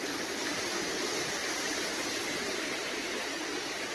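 Indoor artificial waterfall fountain: water falling steadily into its pool, an even rushing hiss with no breaks.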